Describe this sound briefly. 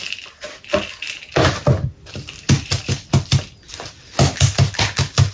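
Potting soil poured and shaken from a plastic mixing bowl into a small plastic pot: rustling and scattering grains, with knocks of plastic on plastic.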